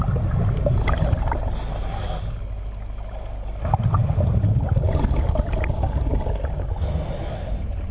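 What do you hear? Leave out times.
A scuba diver breathing through a regulator, heard underwater.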